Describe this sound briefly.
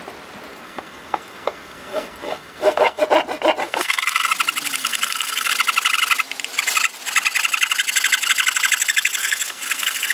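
A Japanese hand saw cutting through an old, weathered deer antler. Scattered light knocks and scrapes come first as the saw is set.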